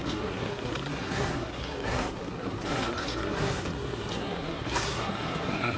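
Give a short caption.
Miniature toy tractor running steadily as it tows a roller attachment through sand, with an engine-like drone, scattered clicks, and a few brief high tones.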